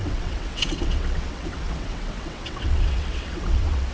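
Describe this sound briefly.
Wind rumbling on the microphone and small waves slapping against the fishing boat's hull.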